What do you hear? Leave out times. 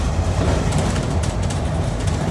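Interior of a Scania N230UD Optare Olympus double-decker bus on the move: its five-cylinder diesel engine and road noise running as a steady low rumble with rattles.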